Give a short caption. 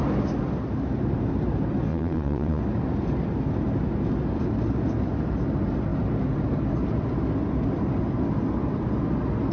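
Steady roar of a jet airliner's cabin in flight, engine and airflow noise.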